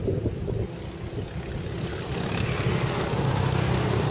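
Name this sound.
go-kart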